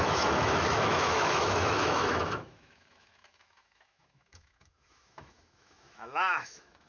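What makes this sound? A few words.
reciprocating saw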